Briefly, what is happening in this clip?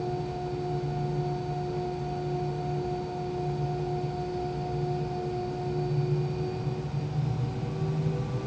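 Cabin sound of a McDonnell Douglas MD-90's rear-mounted IAE V2500 turbofans at taxi power: a steady whine of several held tones over a low, pulsing hum.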